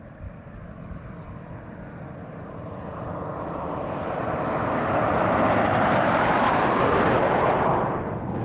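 A vehicle approaching and passing on the road: tyre and engine noise swells over several seconds, is loudest near the end, then falls away quickly.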